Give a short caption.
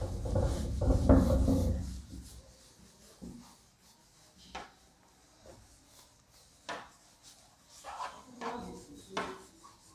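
Cloth duster rubbing across a whiteboard, erasing writing.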